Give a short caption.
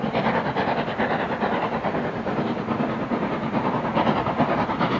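Steam locomotive hauling a train of coaches, its exhaust beats getting steadily louder as it approaches.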